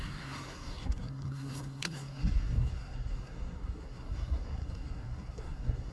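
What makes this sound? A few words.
fishing reel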